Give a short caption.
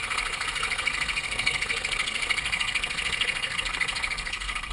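Scroll saw running.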